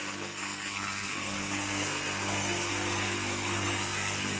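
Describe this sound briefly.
3000 W handheld laser cleaning gun stripping hard paint from steel: a loud buzzing hiss over a steady hum.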